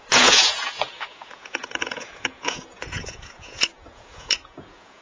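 A single rifle shot from a 6BR hunting rifle, sudden and very loud with a short decaying tail. It is followed by a scatter of small clicks and rattles, with two sharper clicks about four and four and a half seconds in and one more near the end.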